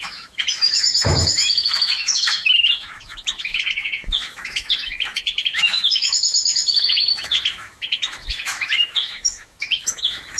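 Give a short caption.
European goldfinches twittering and singing.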